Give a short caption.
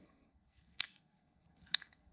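Small ball-peen hammer tapping on the metal of a coolant pump's check valve assembly. First come five quick taps.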